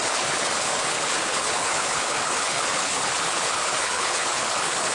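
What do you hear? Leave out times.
CNC flame-cutting machine with several oxy-fuel torches cutting through steel plate: a loud, steady rushing hiss from the gas jets.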